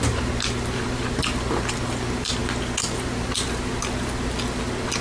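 A person chewing close to the microphone: a series of short, wet mouth clicks and smacks, about seven, at irregular intervals, over a faint steady hum.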